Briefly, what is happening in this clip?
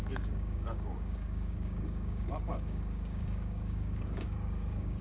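Houseboat's motor running steadily with a low drone as the boat moves slowly across the water.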